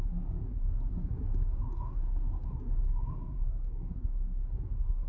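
A loud, steady low drone with a wavering, warbling high tone above it, carried unchanged across the cut to the title card.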